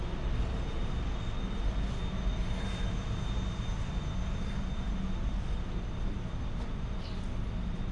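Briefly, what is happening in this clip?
Steady low rumble with a faint high steady whine: jet aircraft noise heard through the glass walls of an airport jet bridge. A few faint clicks are heard over it.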